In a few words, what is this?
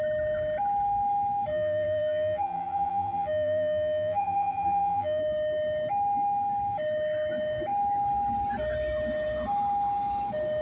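crossing alarm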